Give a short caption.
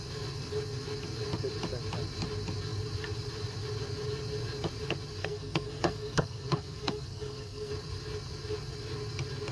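Wood lathe running with a steady hum and hiss as a wooden vessel spins on it.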